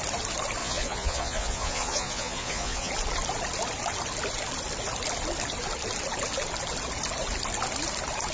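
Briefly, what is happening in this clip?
Shallow channel of muddy water running steadily, a continuous trickling flow.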